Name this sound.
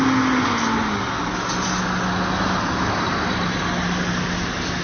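truck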